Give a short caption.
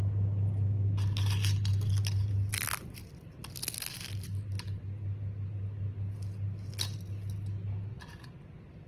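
Crisp fried green-banana chips being bitten and chewed, with repeated crackling crunches.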